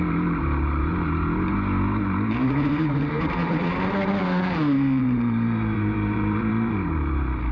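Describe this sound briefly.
Dirt bike engine revving up and falling back over and over as the throttle is worked along a trail.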